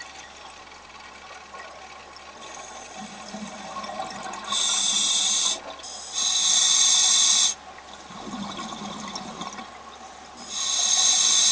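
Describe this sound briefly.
Scuba diver breathing through a regulator underwater.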